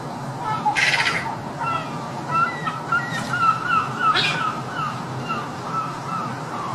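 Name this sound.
magpie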